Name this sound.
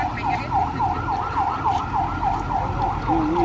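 siren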